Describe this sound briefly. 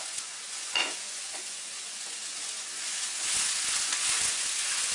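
Chopped onions sizzling in oil in a nonstick frying pan as they are browned, with short knocks and scrapes of a spatula against the pan.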